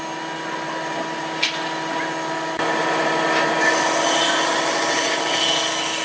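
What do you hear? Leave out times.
Band saw running and cutting lengthwise through a thick block of wood, a steady motor hum under the hiss of the blade in the wood.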